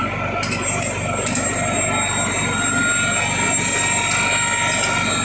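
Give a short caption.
Steady mechanical hum of workshop machinery, with a few faint metallic clicks.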